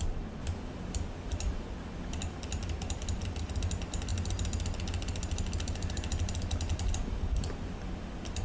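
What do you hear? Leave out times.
Computer mouse clicking at an irregular pace, single clicks scattered through, over a low rumble from the desk.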